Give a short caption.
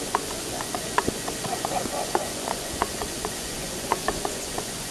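Shallow water trickling over rocks.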